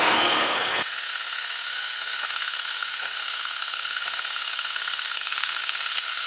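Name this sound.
bandsaw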